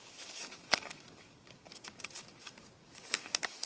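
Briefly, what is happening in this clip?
Origami paper being folded and creased by hand.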